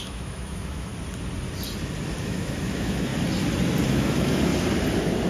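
Low road-traffic rumble of a small diesel lorry driving past, swelling in loudness through the second half.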